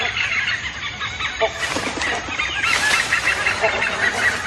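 Birds calling in a forest canopy: a dense chorus of short high chirps, with a lower call repeating about every two seconds.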